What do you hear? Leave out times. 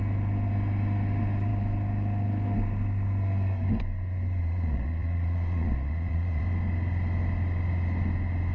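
Motorboat engine running steadily at speed while towing a tube, a constant low drone.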